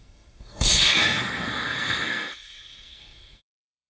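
Two-stage amateur rocket's motor igniting with a sudden loud blast about a second in, then the roar of liftoff easing off as the rocket climbs, leaving a fainter high hiss that cuts off abruptly near the end.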